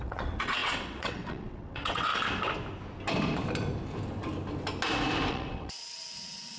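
Steel clanking and knocking as a box spanner and steel support leg are worked against a steel deck frame, in irregular clusters of hits and rattles. About six seconds in it cuts abruptly to a steady hiss with a thin high whine.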